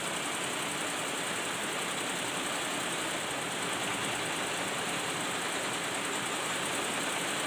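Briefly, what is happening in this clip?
Multi-head industrial computerized embroidery machine running, its needle heads stitching in a steady, dense mechanical noise.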